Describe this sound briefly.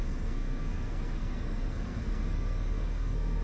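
Steady driving noise from a Mazda Roadster on the move: engine and road rumble, heaviest at the low end.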